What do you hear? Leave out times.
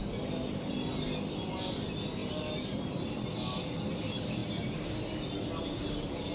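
Tropical forest ambience: many birds chirping and calling at once over a steady background hiss.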